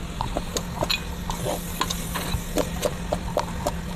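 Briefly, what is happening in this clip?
Steel ladle clinking and scraping against a metal pot while chopped onions are stirred into a spice mixture: irregular light knocks.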